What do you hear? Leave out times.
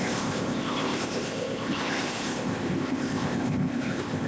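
Florida East Coast Railway intermodal freight train of container well cars rolling past at a grade crossing. Its wheels clatter in a steady, even rhythm over the rails.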